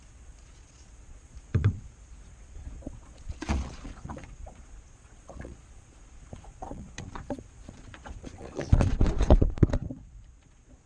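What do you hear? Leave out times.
Scattered knocks and clunks against the hull of a small metal fishing boat as a landed bass is handled and released.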